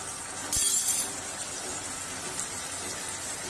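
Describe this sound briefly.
Steady hiss of a pot of beef adobo simmering on a gas stove.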